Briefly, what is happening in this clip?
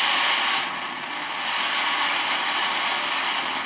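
A rocket cracker firework burning in place and spraying sparks upward, making a loud steady hiss.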